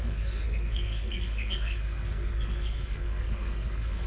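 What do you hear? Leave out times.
Insects chirring steadily over a strong low rumble.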